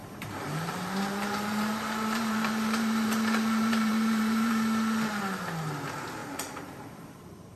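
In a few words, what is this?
blender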